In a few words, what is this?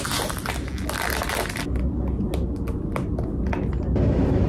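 wrapper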